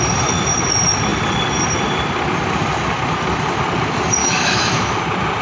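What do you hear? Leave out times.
Diesel multiple-unit passenger train running into the station.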